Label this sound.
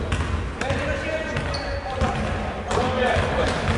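volleyball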